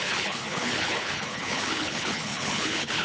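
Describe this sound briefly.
Deutsche Bahn ICE high-speed train passing close at speed: a loud, steady rush of air and rail noise with a regular clatter of wheels.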